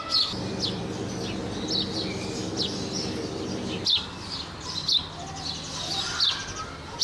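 A small bird giving sharp, high chirps, roughly one a second at irregular spacing, about ten in all. A low steady hum sits underneath during the first half and stops a little past halfway.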